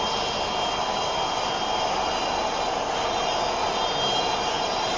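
Steady whirring and hiss of a gauge 1 model train running along the track.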